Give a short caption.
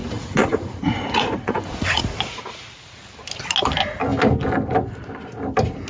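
Small brass automatic air vent being unscrewed by hand from a heating mixing unit: scattered light metallic clicks and scrapes of the threads and fingers on the fitting.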